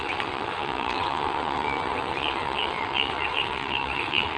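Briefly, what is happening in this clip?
Outdoor pond-side ambience.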